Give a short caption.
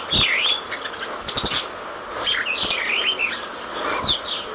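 Budgerigars chattering: many quick rising and falling chirps and warbles at once.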